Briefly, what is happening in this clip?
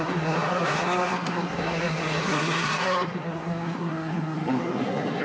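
Race car engines running at speed around an oval track, their pitch rising and falling again and again as the cars accelerate out of the turns and pass by.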